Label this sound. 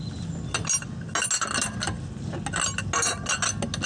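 lug nuts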